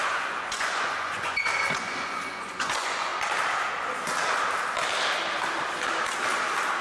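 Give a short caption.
Speed-ball rackets hitting tethered balls: many short sharp hits at an irregular pace from several courts at once, echoing in a large hall.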